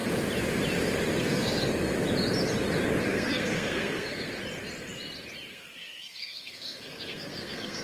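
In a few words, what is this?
wind and waves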